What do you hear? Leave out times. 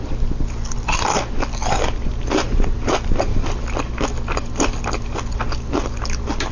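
Close-miked chewing and biting of ketchup-dipped waffle fries and a chicken wrap: crunching with many short, crisp mouth clicks, over a steady low hum.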